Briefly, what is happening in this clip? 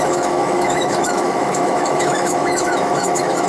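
Steady hum of the ferry's machinery, with many small irregular ticks of raindrops hitting the window glass.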